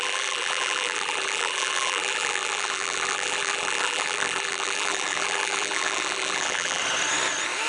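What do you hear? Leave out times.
Husqvarna 120i battery-powered electric chainsaw, fitted with a new chain, cutting steadily through a log. Its motor whine wavers slightly in pitch as the chain bites into the wood.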